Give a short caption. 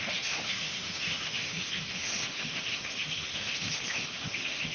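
Red onion being sliced on a boti, a curved blade fixed upright: irregular short, sharp cuts over a steady hiss.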